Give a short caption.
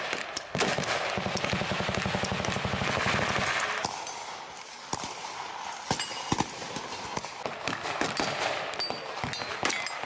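AR-style rifles and pistols firing: loud, sharp gunshots in fast strings, one after another.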